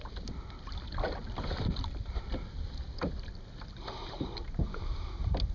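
Kayak moving on open sea: water splashing and slapping against the hull with irregular knocks, over a low wind rumble on the microphone.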